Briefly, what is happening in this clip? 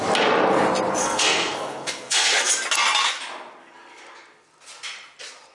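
Steel parts clanking and knocking as a bent steel tiller tube is handled and carried, in irregular metallic knocks.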